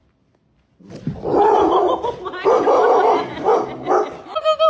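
A dog barking repeatedly and excitedly, starting about a second in, ending in a short high whine that drops in pitch.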